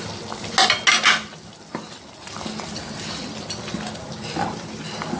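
A spatula knocking sharply against a steel kadai three times about half a second in, then stirring through a boiling curry gravy with a steady low bubbling.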